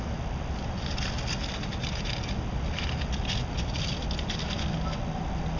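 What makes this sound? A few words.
leaf rustling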